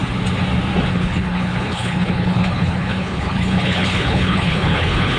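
Car engine running at low revs as the car creeps forward, a steady low hum heard from inside the cabin.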